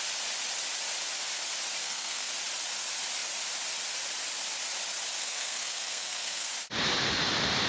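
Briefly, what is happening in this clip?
Steady rush of white water from a woodland waterfall, a dense hiss.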